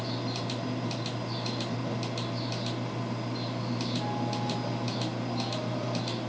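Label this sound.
hum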